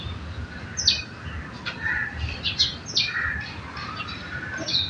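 Small birds chirping faintly outdoors, short high chirps scattered irregularly through.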